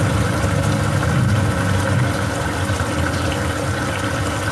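A thickened fish-sauce and sugar glaze simmering steadily in a nonstick frying pan around fried tilapia.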